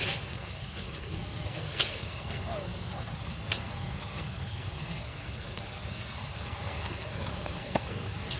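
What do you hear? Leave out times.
Steady insect chorus: a continuous high buzz held at two pitches, with a few short, sharp clicks scattered through it.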